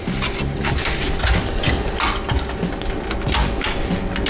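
Scattered light clicks and taps of a car instrument cluster's plastic housing and clear lens being handled and wiped clean, with a few sharper ticks.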